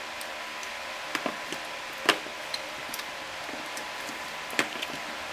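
Gloved hands shifting tire balls around inside a sport ATV tire: scattered soft knocks and clicks of rubber and valve stems, the sharpest about halfway through and another near the end, over a steady background hiss.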